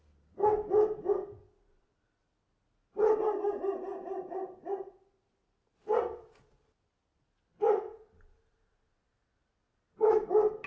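Dog barking in short bouts with silences between: a quick run of three barks, a longer drawn-out bark, two single barks, then rapid, almost continuous barking near the end.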